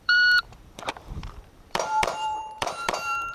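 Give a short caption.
A shot timer's start beep.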